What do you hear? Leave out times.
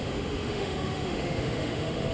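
Blade 130X electric RC helicopter flying overhead: a steady whine from its motor and rotors, wavering up and down in pitch as it manoeuvres.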